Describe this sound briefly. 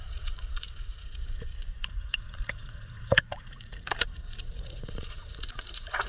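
Water heard underwater through a snorkel-mask GoPro.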